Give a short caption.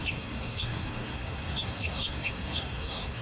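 Cicadas and other insects droning steadily at a high pitch.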